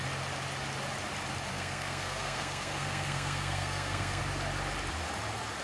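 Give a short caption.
Heavy rain pouring onto a flooded street, a loud steady hiss.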